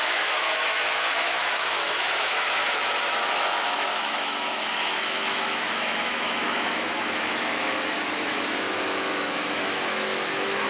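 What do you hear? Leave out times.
Two nostalgia super stock drag cars launching side by side at full throttle, their V8 engines revving up through the gears, the pitch climbing again with each gear.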